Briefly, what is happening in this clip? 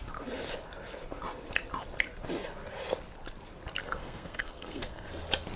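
Close-up eating sounds of a person chewing mouthfuls of tandoori roti and mutton curry eaten by hand: wet chewing with an irregular stream of sharp mouth clicks.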